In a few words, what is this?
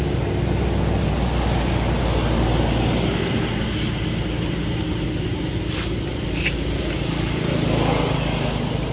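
vehicle engine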